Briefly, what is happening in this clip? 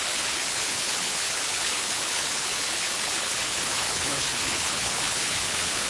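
FM radio reception through an RTL-SDR receiver in wideband FM mode: a steady hiss of static from a weak FM broadcast signal, with faint speech coming and going under the noise.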